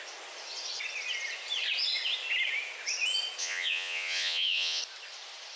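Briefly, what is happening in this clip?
Several forest birds singing at once, many short chirps, trills and whistles overlapping throughout, over a steady faint hiss.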